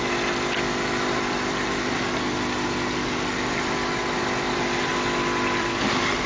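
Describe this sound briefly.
Steady electric hum of an aquarium filter pump, with a constant hiss.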